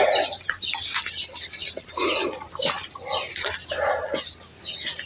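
Chickens clucking, mixed with footsteps crunching over dry leaves and sandy ground in short irregular bursts.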